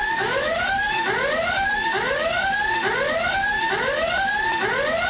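A whooping alarm siren, each whoop sweeping up in pitch and then holding, repeating a little more than once a second at an even level.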